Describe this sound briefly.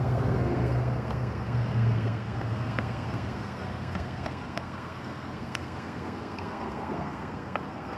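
A utensil mixing and mashing guacamole in a plastic tub, with scattered light clicks and scrapes against the plastic, over a steady outdoor rushing noise that swells and fades a few times.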